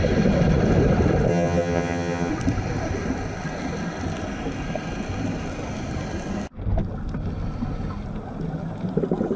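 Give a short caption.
Underwater sound from a diver's camera: a steady rushing hum with two swells of gurgling bubbles, typical of a scuba diver exhaling through the regulator.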